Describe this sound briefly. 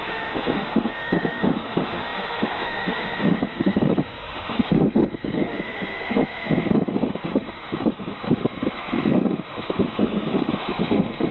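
Rolls-Royce Merlin V12 engine of a Hawker Hurricane running steadily with the aircraft standing on the ground, heard from inside the open cockpit with a loud, constant engine noise and uneven fluttering from the propeller wash. A faint high whine rises slowly in pitch through it.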